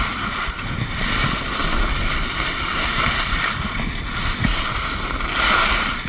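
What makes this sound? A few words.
skis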